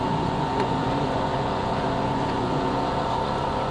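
A motor running steadily: a constant drone with a high tone held over it.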